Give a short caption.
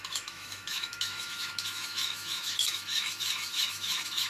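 A spoon beating yogurt smooth in a plastic bowl.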